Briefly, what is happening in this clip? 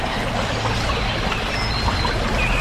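Small brook running fast over stones in a narrow stone-walled channel, a steady babbling and trickling.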